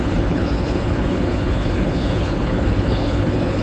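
Steady low hum and rumble of background noise, with no clear event on top.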